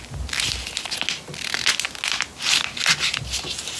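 Paper crinkling and crackling in the hands as a folded note is squeezed and creased, in quick, irregular crackles.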